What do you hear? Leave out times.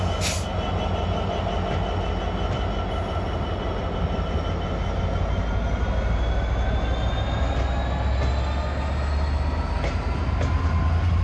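GBRf Class 66 diesel-electric locomotive, with its two-stroke V12 engine, running slowly past with a train of loaded sleeper wagons.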